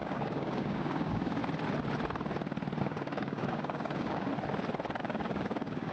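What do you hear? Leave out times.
AH-64D Apache Longbow attack helicopters running at take-off power as they lift off and hover low. Their four-blade main rotors and twin turboshaft engines make a loud, steady rotor thrum and turbine noise.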